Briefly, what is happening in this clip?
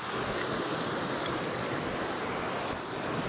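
River rapids rushing over rocks, a steady, even roar of white water.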